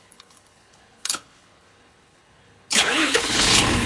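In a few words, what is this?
generator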